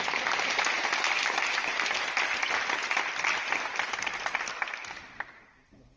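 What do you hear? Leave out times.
Audience applauding: the clapping starts abruptly, holds steady.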